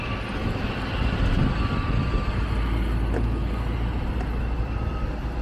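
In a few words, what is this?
road traffic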